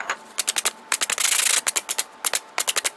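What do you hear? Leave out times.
Hacksaw cutting through a small piece of wood, a steady run of rasping back-and-forth strokes with two short pauses.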